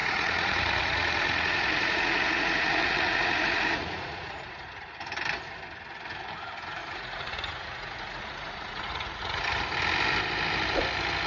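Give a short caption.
Diesel engines of an IMT 577 tractor and an MF 240 tractor running under heavy load as the IMT tries to tow the MF 240 and its loaded trolley through soft ground.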